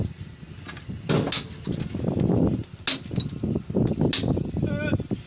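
Hammer blows on a steel chisel held against a precast concrete pile, chipping the concrete away to cut the pile: a handful of sharp, ringing metal strikes at irregular intervals, roughly one every second or so.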